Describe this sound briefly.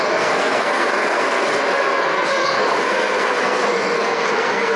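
Madrid Metro Series 5000 train pulling into an underground station: a steady loud rumble of wheels on rail with scattered clicks over the rail joints, and a whine that falls steadily in pitch as the train slows.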